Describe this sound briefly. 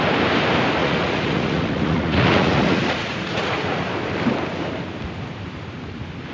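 Small ocean waves breaking and washing up a sandy beach.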